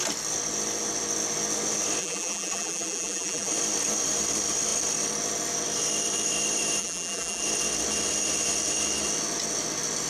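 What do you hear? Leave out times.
1967 Accura Videocom 1000 slide projector running with its lamp on, its motor and cooling fan giving a steady hum with a high hiss.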